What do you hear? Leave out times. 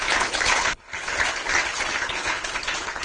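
Audience applauding in a room.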